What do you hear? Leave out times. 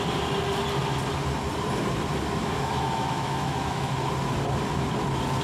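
Kawasaki C151 metro train running between stations, heard from inside the car: a steady rumble of wheels on rail under a whine of several tones from the traction motors.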